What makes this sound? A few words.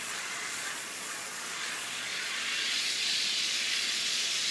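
airbrush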